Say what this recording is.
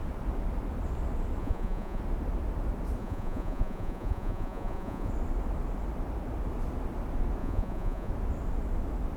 Soundscapes > Nature
Redwoods Ambience with Birds and Distant Ocean Waves Crashing
Ambient Environment with birds, insects, and distant ocean waves crashing recorded in the redwoods coast of northern california recorded on a Tascam D-05 field recorder
Environment, Canyon, River